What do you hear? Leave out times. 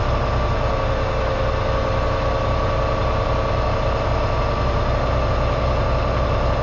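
Semi truck's diesel engine idling steadily, a low rumble with a steady higher tone over it, while it builds air pressure back up in a low secondary air tank.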